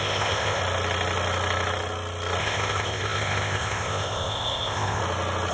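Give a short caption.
DeWalt 16-inch scroll saw running steadily, its reciprocating blade cutting through a thick wooden spoon blank: a constant low hum under the steady noise of the cut.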